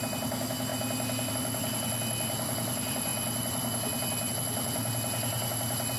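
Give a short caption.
Mastec CNC wood-turning lathe running steadily: a hum with a few steady tones as the spindle turns the wooden workpiece.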